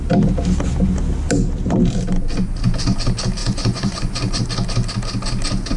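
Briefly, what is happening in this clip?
Hand ratchet clicking in quick runs as the main bearing brace fasteners are backed off a Jeep 4.0 inline-six engine block, with single sharp clicks between the runs.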